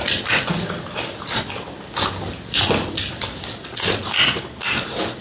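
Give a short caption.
Close-up chewing and lip smacks of two people eating rice and curry by hand: a continual run of short, wet clicks.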